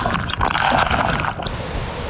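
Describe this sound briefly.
Muffled gurgling and bubbling of water heard through an underwater camera.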